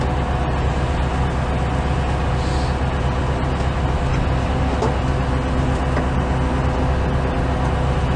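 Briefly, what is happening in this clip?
Flatbed tow truck's engine running steadily with a whine from its winch as a crashed SUV is pulled up the tilted bed.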